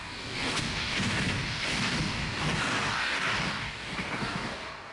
erkrath-hochdahl, hochdahlerstr, bahngleise
passierender zug an deutschlands steilstem streckenanstieg, mittgas
- soundmap nrw
project: social ambiences/ listen to the people - in & outdoor nearfield recordings